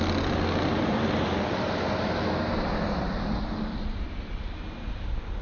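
Kubota SVL65-2 compact track loader's diesel engine running as it pushes snow with a box plow: a steady low engine hum under a broad rushing noise. The hum drops out about a second in, and the noise turns quieter and unsteady over the last two seconds.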